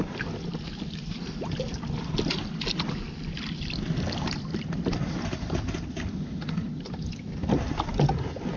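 Paddling a small fiberglass boat: the wooden paddle splashes through the water in strokes, knocking now and then against the hull, over a steady low rumble. Two harder knocks come near the end.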